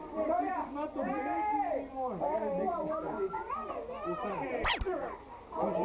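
Several people talking and laughing over one another. About four and a half seconds in come two sharp clicks close together with a quick rising squeak.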